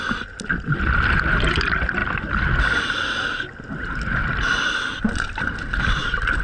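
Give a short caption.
Underwater noise through a diving camera's housing: a steady high whine throughout.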